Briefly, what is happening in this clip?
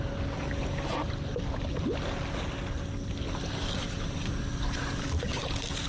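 Water lapping and small splashes, with a faint steady hum underneath.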